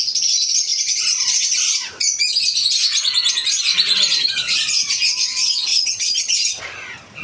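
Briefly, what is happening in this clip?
Alexandrine parakeet chicks begging for food.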